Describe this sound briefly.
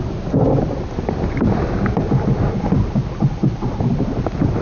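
Irregular knocks, clicks and clatter of things bumping in a small boat.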